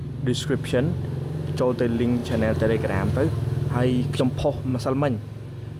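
A person talking, over a steady low rumble that drops away near the end.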